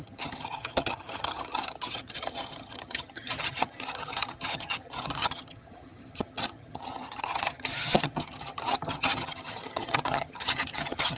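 Scissors cutting out painted paper strips: a run of irregular snips with paper rustling, with a short lull about five and a half seconds in.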